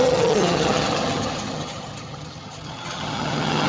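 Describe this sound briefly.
Small diesel farm tractor engine working while stuck in deep mud.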